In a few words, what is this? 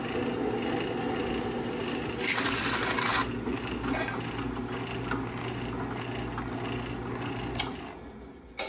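drill press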